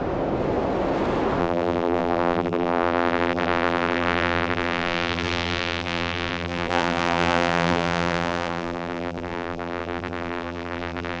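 Ocean waves washing onto a beach: a steady rushing noise that swells and eases, tailing off near the end.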